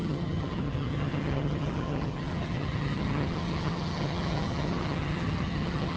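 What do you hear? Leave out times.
Honda CBX 250 Twister's single-cylinder four-stroke engine running at road speed, with wind rushing over the microphone.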